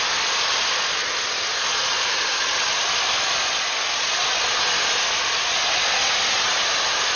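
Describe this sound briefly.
Cordless battery hedge trimmer: the battery pack clicks into place.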